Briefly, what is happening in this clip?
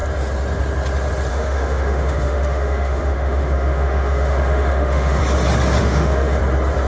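A sugarcane harvester running steadily while cutting and loading cane, with a deep engine rumble and a steady whine.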